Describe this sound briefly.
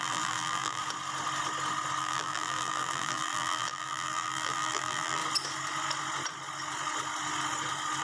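Yanmar mini excavator's diesel engine running steadily as the machine travels on its crawler tracks, with the crunch of the tracks over the ground.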